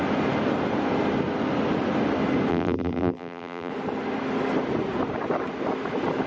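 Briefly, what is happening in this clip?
Tile plow's diesel engine running under load as the plow pulls plastic drain tile into the soil.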